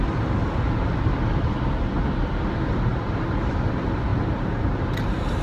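Steady road and engine noise inside a moving car's cabin at highway speed.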